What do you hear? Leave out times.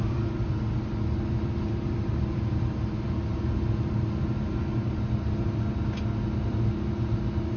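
Tigercat 822 feller buncher's diesel engine and hydraulics running in a steady drone, heard from inside the operator's cab.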